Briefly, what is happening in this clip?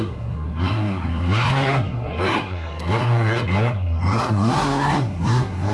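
Monster truck engines revving hard, their pitch climbing and dropping again and again as the throttle opens and closes.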